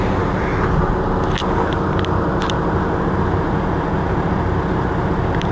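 Mercedes-Benz Citaro C2 city bus standing and idling, its diesel engine running steadily, with a few short sharp clicks scattered through.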